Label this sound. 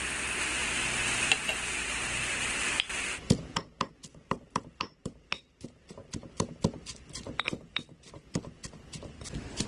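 mortar and pestle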